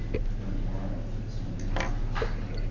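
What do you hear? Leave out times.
Small scissors snipping fly-tying thread at the vise.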